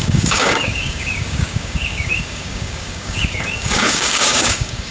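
A Husqvarna riding-mower deck being shoved under the mower across grass: two bursts of scraping and rustling, about half a second in and again near four seconds, with small knocks between. A small bird chirps repeatedly in the background.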